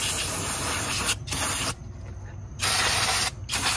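Aerosol can of brake cleaner spraying in four hissing bursts: a long one of about a second and a short one, then after a pause of about a second two more short ones.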